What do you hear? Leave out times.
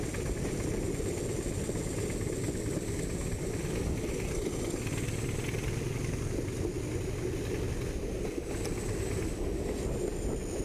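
Class 31 and Class 20 diesel locomotives, English Electric engines, working hard under power (a 'thrash'), heard from the moving train as a steady, loud engine noise.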